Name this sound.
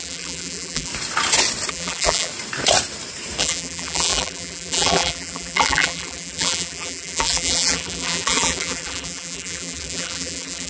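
strikes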